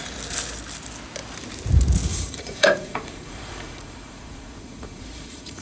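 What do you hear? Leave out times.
Small plastic containers being handled, with several sharp clicks and knocks and a dull thud as one is set down.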